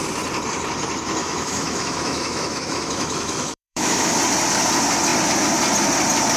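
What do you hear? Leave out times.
Tractor-driven wheat thresher running.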